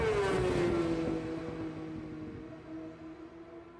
world superbikes 2004 ... supersport 600s qualifying ... one point stereo mic to minidisk ... date correct ... time not ...
Longfield, UK, July 2004